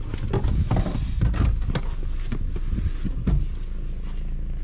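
Idling car engine heard from inside the Toyota's cabin as a steady low hum, with several sharp clicks and knocks as the front passenger door is opened.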